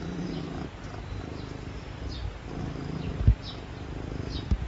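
Domestic cat purring in cycles of about a second each, with faint short chirps of small birds outside and a brief thump about three and a half seconds in.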